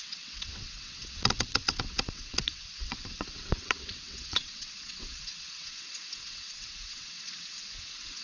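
Breaded chicken tenders sizzling in hot oil in a skillet over a campfire, with a steady hiss. A burst of sharp pops and crackles comes between about one and a half and five seconds in, then thins out.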